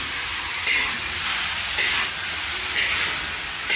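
Mushrooms and vegetables stir-frying in oil in a large pan, with a steady sizzle. A spatula stirring them strikes and scrapes the pan four times, about once a second.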